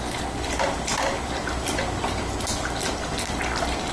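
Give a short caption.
Thick soup being stirred with a spatula in a stainless steel pot.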